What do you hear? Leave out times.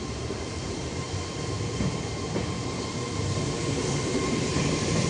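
Meitetsu electric train, a 3100-series and 3500-series six-car set, pulling out of the platform.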